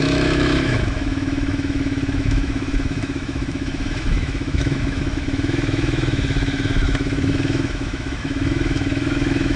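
Small enduro motorcycle engine running at a steady, moderate pace while riding along a bumpy dirt track, with a few short knocks and rattles from the bumps.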